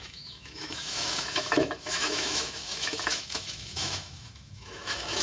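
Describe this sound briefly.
Hacksaw cutting through the sheet-metal wall of a cement-filled tin paint can, in runs of quick back-and-forth strokes, with short louder scrapes of metal and cement earlier on.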